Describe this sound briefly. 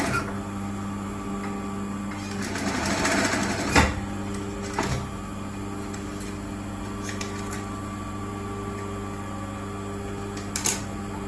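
Brother industrial sewing machine stitching in two short runs.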